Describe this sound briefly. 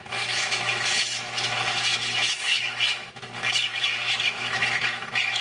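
Carbon arc struck between two carbon gouging rods on a stick welder at 105 amps, melting 17-4 stainless steel in a crucible.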